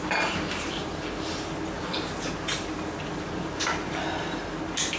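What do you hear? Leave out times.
Metal chopsticks and spoons tapping and clicking against bowls and the pot as a meal is eaten: about a dozen light, irregular clicks and taps.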